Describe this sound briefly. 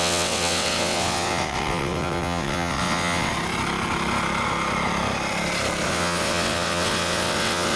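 Troy-Bilt Horse rear-tine tiller running steadily under load, its small single-cylinder engine working as the tines churn through hard, dry soil.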